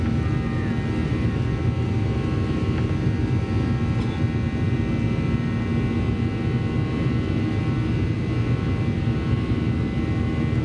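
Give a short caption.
Cabin noise of a Boeing 737-800 in its climb after takeoff: a steady deep rush of airflow and engine noise from its CFM56-7B turbofans at climb power, with several faint steady whining tones above it.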